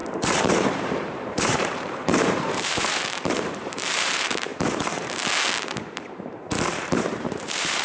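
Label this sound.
fireworks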